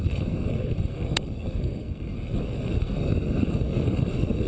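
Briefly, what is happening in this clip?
Wind buffeting a helmet-mounted camera's microphone while a mountain bike runs fast down a gravel track, mixed with the rumble of the tyres on loose dirt. The noise swells and eases throughout.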